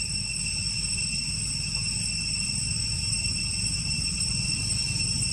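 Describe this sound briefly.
Steady, unbroken high-pitched insect chirring, with a low rumble underneath.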